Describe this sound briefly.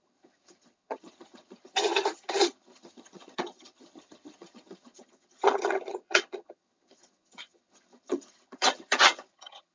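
Workshop handling sounds at a wooden workbench: oak frame pieces and metal clamps being set down and moved, giving irregular knocks, clicks and short scrapes.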